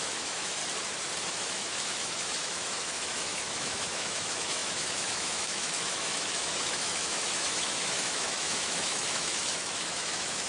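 Steady, even water noise with no distinct crashes or breaks, like heavy rain or a rushing flood.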